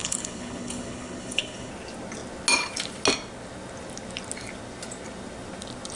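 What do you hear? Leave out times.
A metal spoon clinking and scraping against a ceramic bowl as it scoops chili and mashed avocado.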